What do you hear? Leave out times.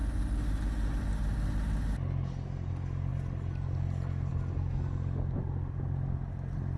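Inboard diesel engine of a Beneteau Oceanis 370 sailboat running steadily under power.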